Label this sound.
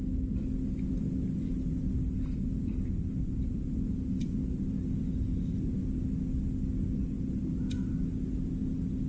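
hum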